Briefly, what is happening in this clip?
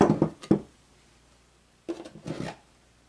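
Wooden blocks and hand tools being handled on a wooden workbench.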